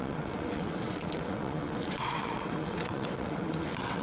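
Metal spoon mixing seasoned radish salad and rice in a glass bowl: soft squishing of the food, with four sharp clinks of the spoon against the glass about a second apart in the second half.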